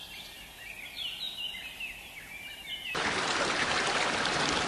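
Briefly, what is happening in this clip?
Outdoor ambience with wild birds calling.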